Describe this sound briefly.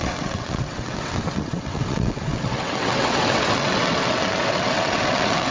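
A Cummins six-cylinder diesel bus engine idling steadily.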